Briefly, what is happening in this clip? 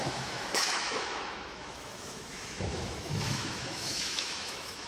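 Ice hockey play.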